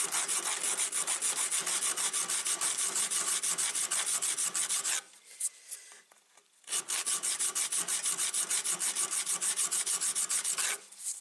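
Hand file rasping back and forth in quick, even strokes, several a second: decorative filework (guillochage) being cut into a knife's spine. The filing stops for a moment about five seconds in and again near the end.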